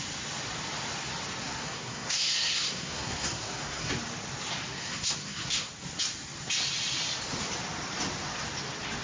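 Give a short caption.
Automatic high-frequency PVC welding machine running with a steady low hum, broken by sharp bursts of air hiss from its pneumatic cylinders.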